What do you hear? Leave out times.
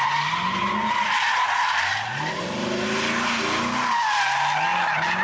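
Chevrolet Corvette Stingray's 6.2-litre V8 revving up and down again and again while its tyres squeal steadily in a smoky burnout.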